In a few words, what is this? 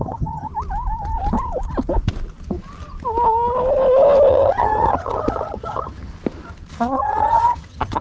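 chicken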